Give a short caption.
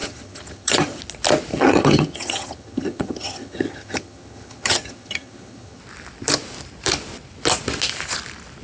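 Blue and white glossy slime with foam beads and glitter mixed in, stretched, folded and squeezed by hand.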